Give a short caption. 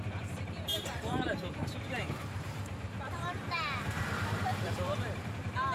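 Auto-rickshaw engine running steadily with a low, pulsing drone, heard from inside the cabin.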